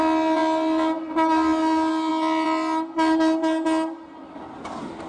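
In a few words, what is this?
train horn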